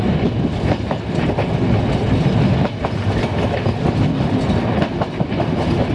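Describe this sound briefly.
Train running steadily, its wheels clicking over rail joints above a continuous rolling rumble.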